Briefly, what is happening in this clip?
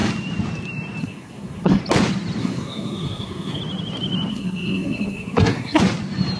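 Aerial firework shells bursting: about a dozen sharp bangs, several in quick pairs.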